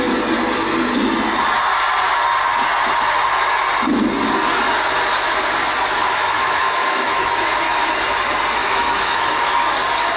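Electric blower fan running steadily as it inflates a giant orange bag, heard through a television speaker, with a brief low thud about four seconds in.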